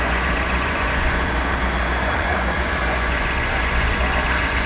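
Steady low drone of a fire engine's diesel engine running to drive its pump, which feeds the charged hoses.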